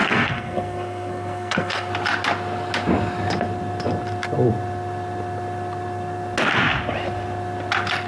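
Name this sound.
rifle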